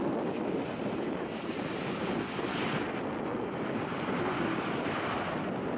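Steady jet-engine noise from a Boeing 777-300 airliner as it touches down and rolls out on the runway, easing slightly toward the end.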